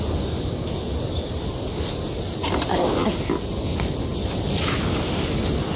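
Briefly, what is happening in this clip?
Steady high-pitched insect noise, crickets or similar, with faint scattered rustling and snapping of leaves and twigs as plums are picked from the tree.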